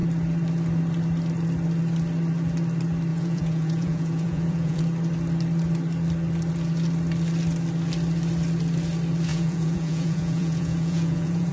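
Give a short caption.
A loud, steady mechanical hum with one strong low tone that never changes, under the faint scraping of a spatula stirring green beans and mince in a non-stick wok.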